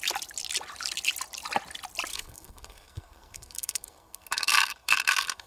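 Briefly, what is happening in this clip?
Wet squelching and crackling of fingers digging pearls out of the soft flesh of an opened freshwater pearl mussel, with scattered light clicks.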